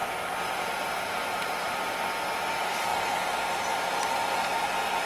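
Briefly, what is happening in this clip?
Hair dryer switched on.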